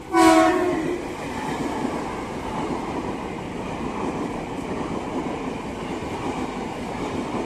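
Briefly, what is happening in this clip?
KRL electric commuter train, the ex-Tokyo Metro 6000 series, sounds its horn in two short blasts.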